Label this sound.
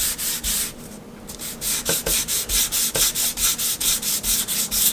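sanding block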